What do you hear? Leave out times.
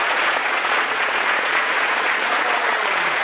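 Audience applauding steadily, dense clapping from a large crowd.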